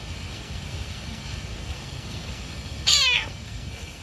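A cat gives one short, loud meow about three seconds in, falling in pitch.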